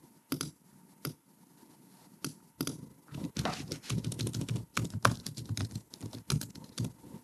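Typing on a computer keyboard: a few scattered keystrokes at first, then fast, continuous typing from about two and a half seconds in.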